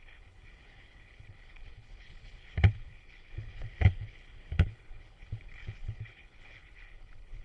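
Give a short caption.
Skis scraping and hissing over packed snow during a downhill run, with frequent sharp knocks and thumps.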